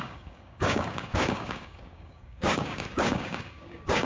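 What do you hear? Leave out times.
CK Arms 2011 pistol fired in double taps: four pairs of shots.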